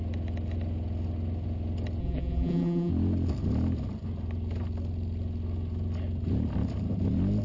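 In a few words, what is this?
UTV engine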